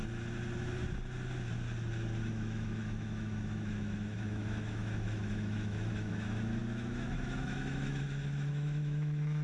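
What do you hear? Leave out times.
Suzuki GSX1250FA's inline-four engine running on the move.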